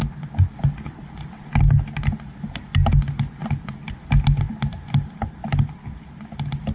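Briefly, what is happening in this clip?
Raindrops striking a GoPro dome housing.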